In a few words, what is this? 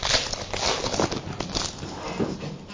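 card pack wrapper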